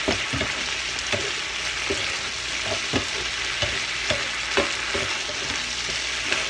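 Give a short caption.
Shrimp sizzling and frying in sauce in a frying pan, with a steady hiss, while a spatula stirs them, clicking and scraping against the pan at frequent, irregular intervals.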